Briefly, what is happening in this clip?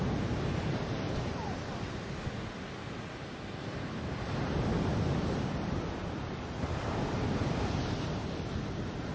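Ocean surf breaking on a sandy beach.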